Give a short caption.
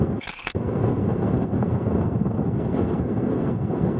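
Steady wind noise buffeting a camcorder microphone.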